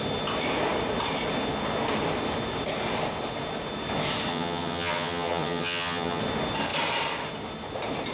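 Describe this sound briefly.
Dishes and utensils clattering and clanking against a stainless steel sink and counter as they are washed by hand in soapy water, with irregular knocks over a steady hum.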